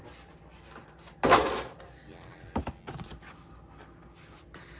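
Packaging being handled as a jumbo Pokémon card is taken out: a brief, loud swish of the card sliding free about one and a half seconds in, then a couple of small clicks and faint rustling.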